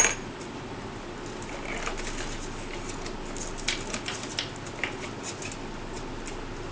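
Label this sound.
hand tools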